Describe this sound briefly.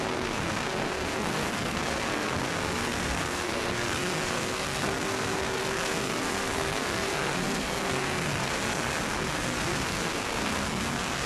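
Electric motor and propeller of an Apprentice S15e RC trainer plane humming steadily, heard from an onboard camera under loud, constant wind rush on the microphone.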